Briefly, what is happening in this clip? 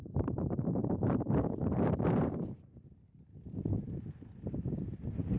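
Wind buffeting the phone's microphone in loud, irregular gusts.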